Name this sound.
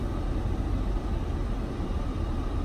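car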